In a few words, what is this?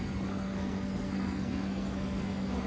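machinery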